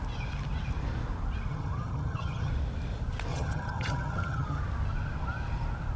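A putter striking a golf ball: one sharp click a little past halfway, with a fainter click just after, over a steady low rumble of wind on the microphone. Faint wavering tones sound in the background.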